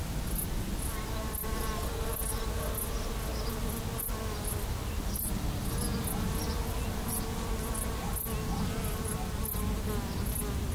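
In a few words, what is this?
insect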